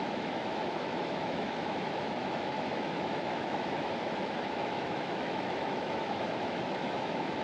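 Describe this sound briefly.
Water of the Mastallone river flowing, a steady, unbroken rush with no single splash standing out.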